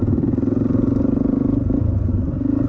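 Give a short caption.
Dirt bike engine revving as it pulls away.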